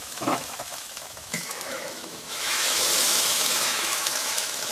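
Seasoned broth boiling hard in a wok: a steady bubbling hiss that swells louder about two and a half seconds in.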